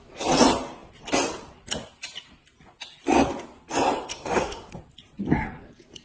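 Noodles slurped up with chopsticks from a bowl of soup: several short, loud slurps, the loudest about half a second in.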